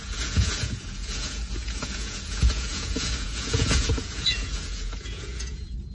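Crinkly rustling of a shopping bag as items are dug out of it, with a few soft knocks of things being handled.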